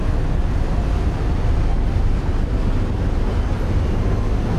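A boat engine running with a steady low drone under the rush of river water, with wind buffeting the microphone.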